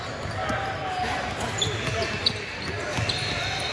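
Live gym sound from a large indoor hall: basketballs bouncing on a hardwood court in scattered thuds, with a few short high sneaker squeaks over the chatter of many voices.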